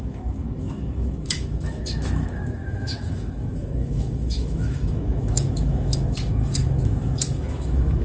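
Scattered sharp snips and clicks as bok choy stalks are cut and handled, over a low steady rumble.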